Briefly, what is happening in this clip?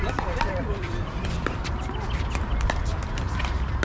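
Pickleball play: sharp pops of paddles hitting the plastic ball and the ball bouncing on the hard court, coming at an irregular pace throughout, over a steady low rumble.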